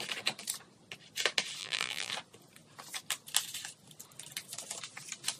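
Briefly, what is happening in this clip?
Clear plastic binder pocket pages crinkling and rustling as photocards and paper slips are slid into the sleeves and the pages are handled, in faint, short, irregular bursts.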